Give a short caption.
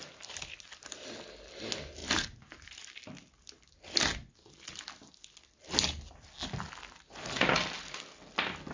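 Hands kneading and squeezing a mass of mixed crunchy slime full of foam beads and white crusty chunks, giving an uneven run of crackles and crunches.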